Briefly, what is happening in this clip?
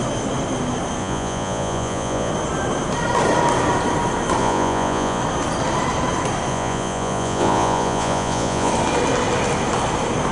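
Tennis ball being hit back and forth in a rally on an indoor hard court.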